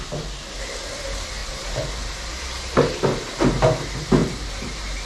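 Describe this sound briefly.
Pot of curry crayfish sizzling and steaming on the stove: a steady hiss.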